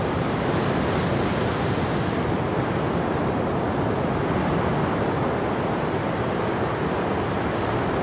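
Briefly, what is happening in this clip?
Surf.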